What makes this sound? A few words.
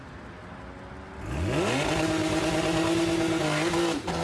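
car engine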